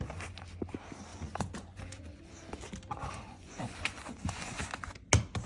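A dog rummaging in a hanging fabric advent calendar pocket and tugging out a small wrapped treat: irregular rustling with many small clicks and taps, and one sharp knock about five seconds in.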